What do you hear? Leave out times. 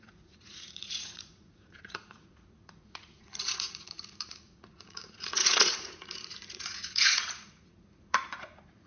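Hard plastic toy makeup cases being handled: a series of short plastic scraping and rustling sounds.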